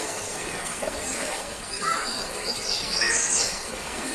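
Birds calling faintly: a few short chirps and quick high whistles about two to three and a half seconds in, over a faint steady background hiss.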